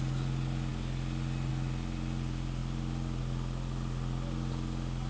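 Steady low hum with a faint hiss over it.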